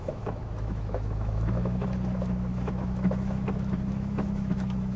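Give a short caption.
Chevrolet Colorado ZR2 Bison pickup's engine running as it crawls along a rough dirt trail.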